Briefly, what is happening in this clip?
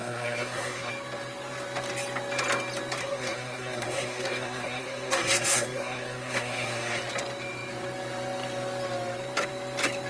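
CAT 259D compact track loader running steadily with a high whine while its bucket pushes dirt, with several sharp clanks and scrapes from the bucket and tracks.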